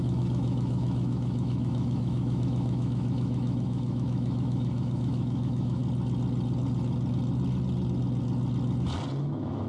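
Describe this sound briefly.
An LS1 V8 in a swapped Mazda RX-7 idles through its new dual exhaust.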